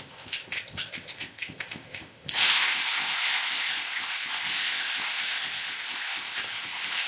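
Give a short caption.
Hot oil in a black kadai crackling with scattered pops around dried red chillies and seeds.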